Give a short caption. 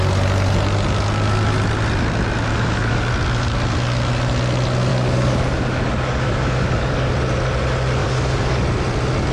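Ford 3600 tractor's three-cylinder engine running steadily while driving on the road, a loud low drone.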